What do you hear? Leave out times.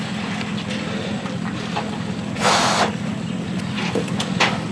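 Steady low hum of an idling engine, with scattered knocks and clunks from the crashed motorcycle being handled.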